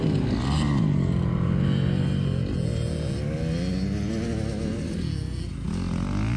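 Kawasaki dirt bike engine revving, its pitch rising and falling several times as the throttle is opened and closed, with a climb near the end.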